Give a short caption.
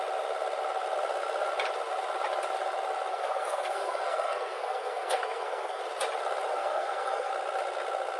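JCB 3DX backhoe loader's diesel engine and hydraulics running steadily while it digs and loads earth, with a few sharp knocks and clatters as soil and stones drop into a tractor trolley.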